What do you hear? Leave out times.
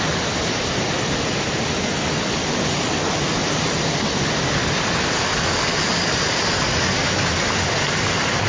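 Shallow stream rushing over rocks and small cascades: a steady wash of running water.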